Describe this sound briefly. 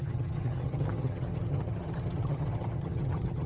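Sport motorcycle engine running under way with steady road and wind noise.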